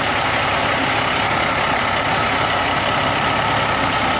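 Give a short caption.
Heavy-haul semi-truck's diesel engine running steadily at low speed as it pulls a long multi-axle trailer loaded with a huge pressure vessel.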